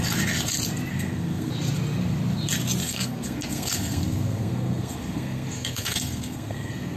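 Steady low hum with a few faint, scattered clicks and clinks of kitchen utensils.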